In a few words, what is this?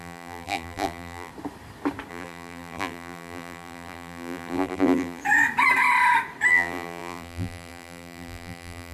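rooster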